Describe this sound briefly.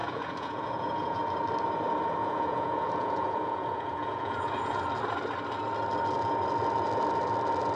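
Sound-equipped Hornby Class 50 model diesel locomotive, its SWD sound decoder playing the Class 50's diesel engine through an EM2 speaker as the model runs under power.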